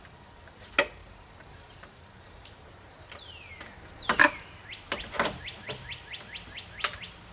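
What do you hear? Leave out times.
Scattered knocks and clunks from materials being handled.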